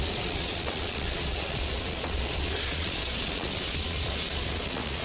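Smoked sausages sizzling steadily on a hot gas grill, with a few faint clicks as metal tongs turn them.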